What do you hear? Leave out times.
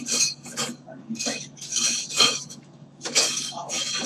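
Cutlery and dishes clattering at a dining table during a meal.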